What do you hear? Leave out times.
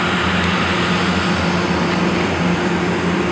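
Engine-driven dewatering pump running steadily.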